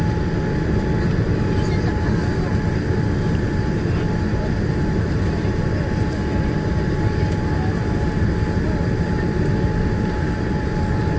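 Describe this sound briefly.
Boeing 787-9 airliner cabin noise: a steady rush with a faint steady tone.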